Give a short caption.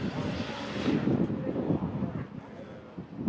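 An engine passing by.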